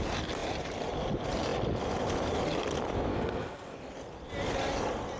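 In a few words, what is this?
skateboard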